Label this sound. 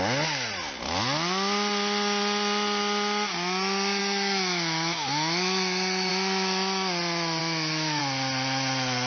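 chainsaw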